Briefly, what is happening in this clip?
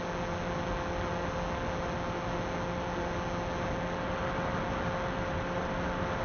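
Electric motor and propeller whine of an FPV model aircraft, heard close up through its onboard camera, holding a steady pitch over a constant rush of air noise as it cruises.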